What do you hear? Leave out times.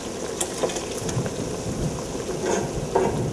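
Kitchen cooking sounds: a steady hiss like food cooking on the stove.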